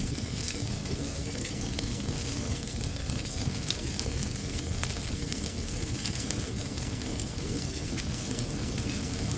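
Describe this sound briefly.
Wood fire crackling steadily in a fireplace.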